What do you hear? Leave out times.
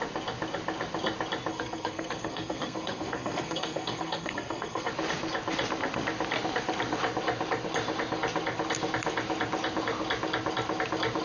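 Model hot air engine running, its moving parts making a fast, even ticking that grows gradually louder.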